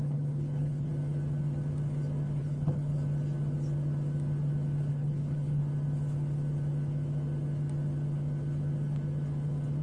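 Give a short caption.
Steady, unchanging drone of a Boeing 737-800 airliner: one strong low hum with fainter higher tones above it over a noisy rush.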